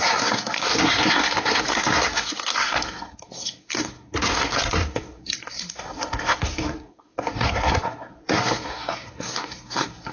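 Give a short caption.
Box of 2016 Panini Crown Royale football cards being torn open and its foil card packs pulled out and ripped open: tearing, crinkling wrapper and cardboard handling noises in irregular bursts with brief pauses.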